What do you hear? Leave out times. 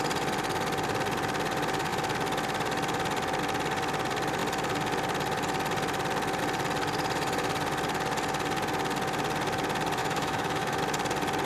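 Steady mechanical whirring with a constant high hum tone, unchanging throughout.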